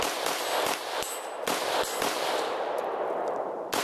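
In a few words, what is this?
rifle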